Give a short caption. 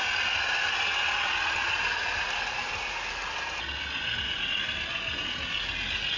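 Hornby OO gauge Class 50 model diesel running on garden track: the clatter of the model's motor and wheels, mixed with the English Electric engine sound from its Howes DCC sound chip through a small speaker, pitch rising and falling.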